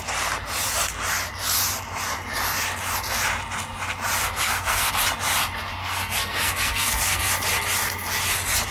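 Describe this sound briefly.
A hand scrubbing a wet, soapy griddle top with repeated rubbing strokes while washing it before seasoning.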